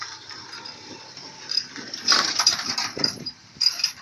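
A small pickup van pulling away along a dirt track, its engine running. About two seconds in, louder, uneven noise comes in and goes on in bursts.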